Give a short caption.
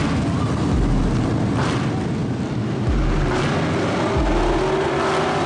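Dirt-track pro stock race cars running as a pack, engines revving up and down through the turn.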